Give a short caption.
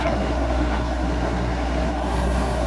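Bobcat S185 skid-steer loader's turbo diesel engine running steadily while its 911 backhoe attachment digs. The engine note dips briefly a few times as the backhoe works.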